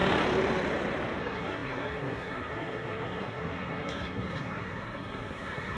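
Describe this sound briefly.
A bus overtaking from behind.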